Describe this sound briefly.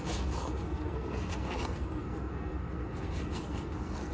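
Hands handling a new trail running shoe and its paper packing: faint rustling and scraping.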